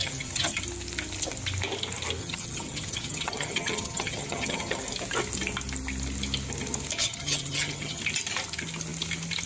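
Battered pineapple slices deep-frying in hot oil in a wok: a dense, steady crackling sizzle, while a spatula and tongs stir and turn the fritters in the oil.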